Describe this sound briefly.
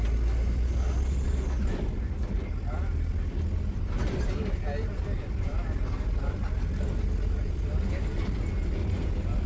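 Bus running on the road, heard from inside the cabin: a loud, steady low rumble of engine and road noise.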